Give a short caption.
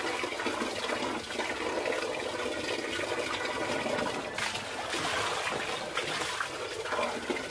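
Tap water pouring steadily from a standpipe into a metal basin, with splashing and sloshing as a wet sari is washed and lifted in it.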